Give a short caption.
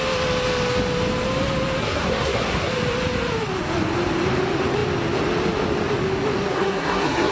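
A small aircraft's motor and propeller drone steadily in flight over rushing wind.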